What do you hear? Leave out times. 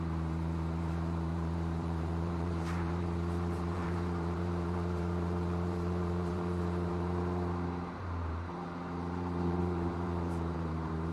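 Mazda MX-5's inline-four engine running through its stock exhaust, mostly a steady note at cruising revs.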